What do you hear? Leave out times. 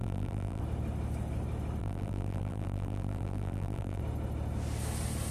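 A steady low machine hum, even in level throughout.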